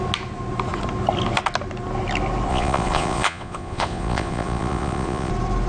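Handling noise: a few scattered light clicks and taps, the sharpest a second in and again about three seconds in, over a faint steady hum.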